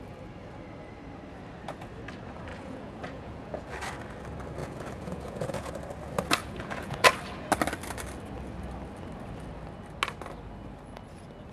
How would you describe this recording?
A group of young skaters try new tricks. Zoom H4n